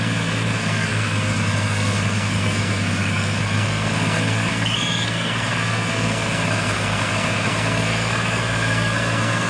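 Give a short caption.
John Deere 8200T tracked tractor's six-cylinder in-line diesel engine running steadily while working through deep mud, with a faint steady whine above the engine note.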